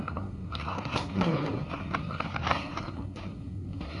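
Rustling and crinkling of a soft sunglasses pouch and its wrapping being handled as the sunglasses are taken out, in short irregular bursts.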